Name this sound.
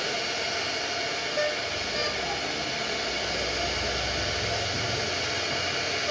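CNC router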